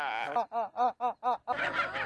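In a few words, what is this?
voice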